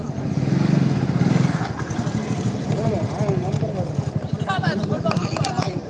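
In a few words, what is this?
crowd voices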